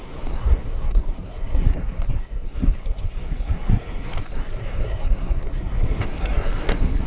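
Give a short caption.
Wind buffeting the microphone in gusts, with ocean surf beneath.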